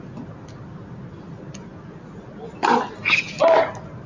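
Three short, loud calls in quick succession near the end, each about a fifth of a second long and spaced under half a second apart, the last the loudest, over a faint steady background.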